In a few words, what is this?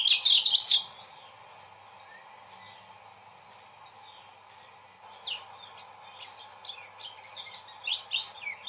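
white-eye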